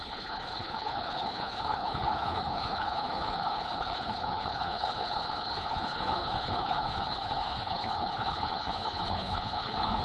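Steady drone of a rainforest insect chorus, holding at several fixed pitches, with a single sharp click near the end.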